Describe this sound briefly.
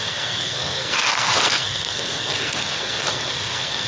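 Baby long-tailed macaque giving scattered short squeaks.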